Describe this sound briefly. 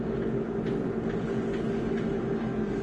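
Steady low hum of an idling office photocopier, with a few faint clicks from fingertip taps on its touchscreen.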